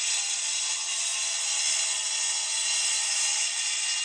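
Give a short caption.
Milwaukee M18 Fuel 9-inch cordless cutoff saw with a Roc Crusher Supreme diamond blade wet-cutting a concrete paver: a steady high whine over a harsh grinding hiss.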